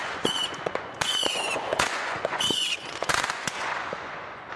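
Consumer aerial fireworks going off: a rapid string of sharp bangs and crackles with several short, high whistles, thinning out and growing quieter toward the end.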